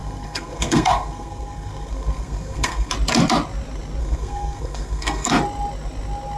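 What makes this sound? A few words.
knitting machine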